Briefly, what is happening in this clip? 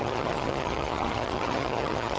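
Sea water lapping and sloshing against concrete tetrapods, a steady low wash with a few faint small clicks scattered through it.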